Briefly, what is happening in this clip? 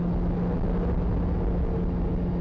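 Yamaha FZ1 motorcycle's inline-four engine running at steady highway cruise.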